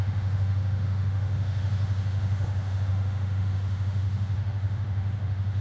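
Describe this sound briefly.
Union Pacific diesel freight locomotives passing with a steady, heavy low drone. The drone slowly fades as the locomotives move on and the freight cars roll by.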